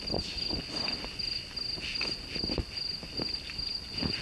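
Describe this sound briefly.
Wild boar footsteps and rustling in dry leaf litter and soil, with occasional sharper snaps, over a steady high trill of insects.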